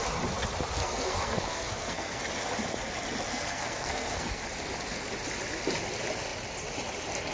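Stream water flowing over rocks: a steady, continuous rush of running water.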